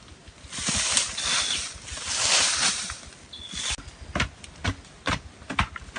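Dry loose soil being scraped up by hand and flung, with a hissing swish of scattered dirt for a few seconds. After that, sharp knocks at about two a second as a wooden digging stick strikes the earth in the pit.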